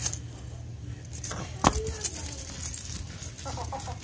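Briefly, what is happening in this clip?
Stone roller of an Indian sil-batta grinding stone being rolled back and forth over the flat stone slab, grinding a wet tamarind-chilli chutney paste. Stone scrapes on stone with irregular clicks and knocks.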